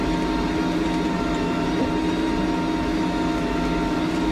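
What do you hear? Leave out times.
John Deere 8320R tractor's diesel engine running steadily under load, pulling a 637 disk harrow with rolling baskets through dry soil. It makes a constant drone with a steady whine on top.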